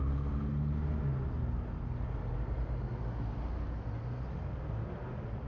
Berlin: Vermessungspunkt Friedelstraße / Maybachufer - Klangvermessung Kreuzkölln ::: 29.03.2011 ::: 10:09